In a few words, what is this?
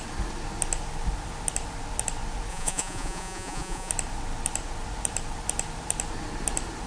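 computer mouse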